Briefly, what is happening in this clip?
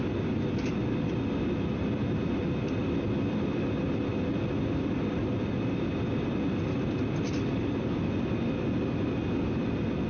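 Jet airliner cabin noise during the climb after takeoff: the steady roar of the engines and the airflow, with a steady hum and a faint high whine running through it.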